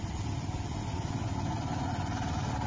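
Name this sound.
motorcycle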